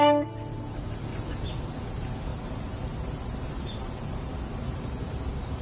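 A bowed fiddle note stops about half a second in. After it comes steady summer outdoor ambience: insects shrilling at one steady high pitch over an even low hiss.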